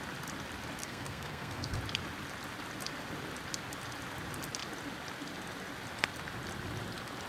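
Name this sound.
thunderstorm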